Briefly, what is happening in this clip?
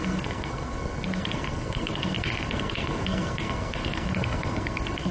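Fast, continuous typing on mechanical keyboards, a steady patter of key presses, over a faint steady hum.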